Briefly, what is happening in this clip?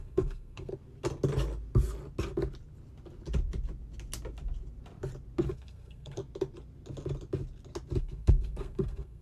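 Jigsaw puzzle pieces clicking and tapping irregularly as they are picked up, shuffled and pressed into place on the board, with now and then a dull knock on the table.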